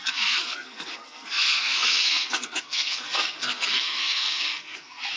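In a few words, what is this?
RC car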